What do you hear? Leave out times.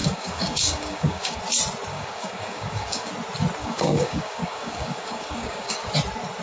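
Small clicks and taps from handling a spotlight bulb, its wire leads and a screwdriver while connecting the lamp.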